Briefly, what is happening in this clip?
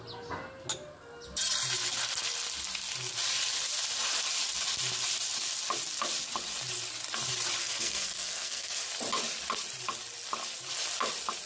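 Red curry paste frying in hot oil in a wok.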